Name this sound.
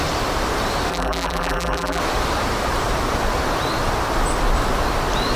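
bird calls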